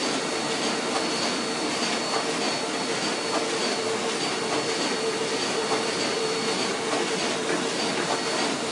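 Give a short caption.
Roland 200 sheetfed offset printing press running: a steady mechanical clatter with a constant hum and a thin high whine over it.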